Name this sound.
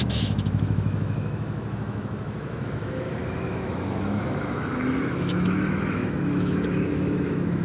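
vehicle engine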